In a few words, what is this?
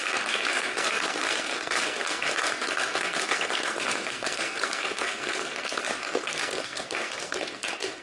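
applause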